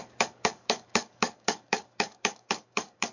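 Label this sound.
tapping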